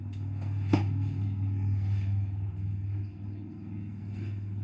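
A steady low machine hum, with a single sharp knock about a second in.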